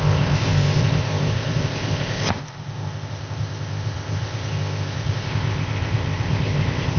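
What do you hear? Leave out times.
Steady low mechanical rumble and hum of background machinery.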